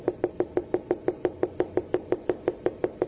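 Marker tip tapping dots onto a whiteboard: a quick, even run of sharp taps, about six a second.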